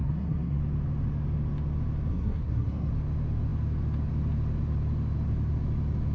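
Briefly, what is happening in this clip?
Kenworth W900 dump truck's diesel engine running steadily under way, heard from inside the cab.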